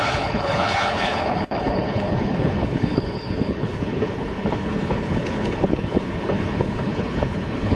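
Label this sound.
steam train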